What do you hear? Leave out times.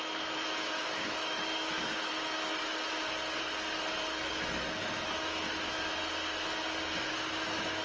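Electric hand mixer running steadily at one speed, its beaters whisking thin crepe batter in a bowl: a constant motor whine.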